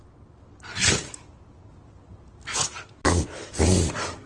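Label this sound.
dog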